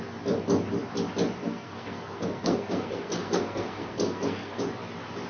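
Marker pen writing on a whiteboard: a string of short strokes and taps as letters and commas are written one after another.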